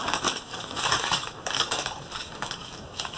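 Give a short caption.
Thin clear plastic bags crinkling and crackling in irregular bursts as small bags of diamond-painting drills are handled and pulled out of a larger bag.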